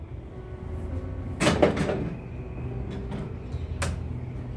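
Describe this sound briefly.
Golf club and golf balls knocking on the hitting mat of an indoor golf simulator.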